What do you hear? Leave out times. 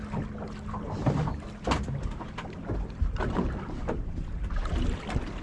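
Choppy water slapping and lapping against the hull of a small anchored boat in irregular knocks, with wind rumbling on the microphone and a faint steady hum underneath.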